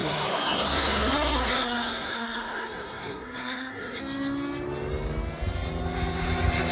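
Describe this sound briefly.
Radio-controlled model helicopter flying overhead.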